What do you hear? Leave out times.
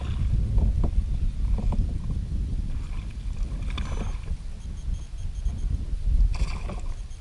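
Water sloshing around a kayak under a low, steady rumble, with a few sharp knocks and splashes as a hooked largemouth bass is fought beside the kayak and lifted aboard.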